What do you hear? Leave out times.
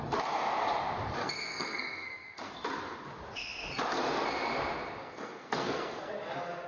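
Squash rally: the ball is struck by rackets and smacks off the walls and floor in a long series of sharp thuds, echoing in the enclosed court. Short high squeaks of court shoes on the wooden floor come between the hits.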